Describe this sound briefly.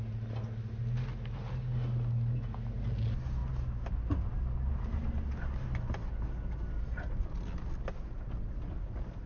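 A 4x4's engine running at low speed over a rocky dirt trail, with tyres crunching on gravel and many small clicks and knocks from stones under the wheels.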